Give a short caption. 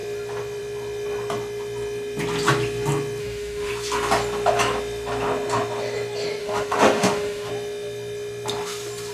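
Dishes and plastic containers handled while washing up at a kitchen sink.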